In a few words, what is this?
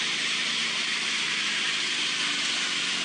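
ambient noise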